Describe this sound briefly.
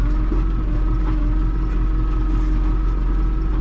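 Massey Ferguson diesel tractor engine running, heard from inside the cab.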